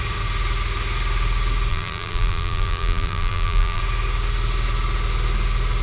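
An engine running steadily at an even idle, with a thin steady whine above its low drone.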